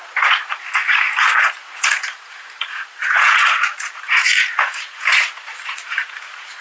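Foil and paper bouquet wrapping crinkling and rustling as it is unfolded by hand, in a run of irregular bursts.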